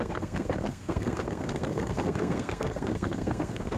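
Wind rushing in through an open car window and buffeting the microphone, over the car's engine and road noise.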